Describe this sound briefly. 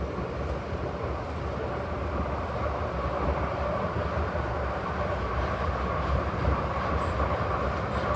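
Glasgow Subway train running through the tunnel, heard from inside the carriage: a steady rumble and rushing noise that grows gradually louder.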